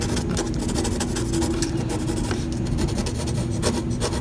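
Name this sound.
pencil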